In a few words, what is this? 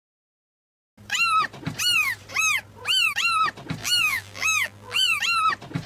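animal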